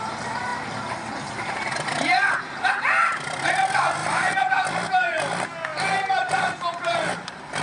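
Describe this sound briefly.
Farm tractor's diesel engine at full power under load while pulling the weight sled.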